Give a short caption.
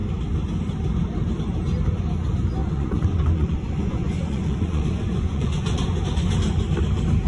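New York City Subway 7 express train running at speed on elevated track, heard from inside the car as a steady low rumble of wheels on rail.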